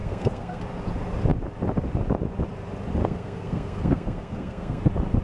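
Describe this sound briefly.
Wind buffeting the microphone over the rumble of a moving golf cart on the road, with frequent bumps and knocks.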